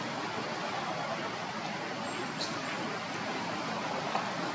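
Steady outdoor background noise with no distinct events, and a faint short high chirp about two and a half seconds in.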